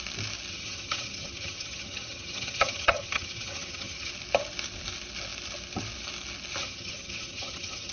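Garlic fried rice sizzling in oil in a hot wok as it is stirred and tossed with a spatula, with occasional sharp taps and scrapes of the spatula against the pan.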